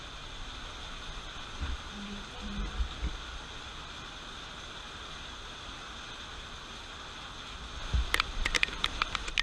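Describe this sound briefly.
Heavy rain.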